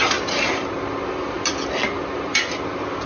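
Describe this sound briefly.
A slotted spatula stirring potatoes in watery gravy in a pan. It makes irregular scrapes and taps against the pan over a steady low hum.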